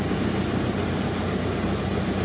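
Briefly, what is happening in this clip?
Motorised mustard thresher running steadily under load, threshing mustard: a constant machine hum with a broad hiss over it.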